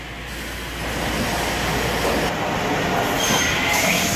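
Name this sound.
cross-cut saw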